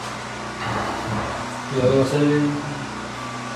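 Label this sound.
room hum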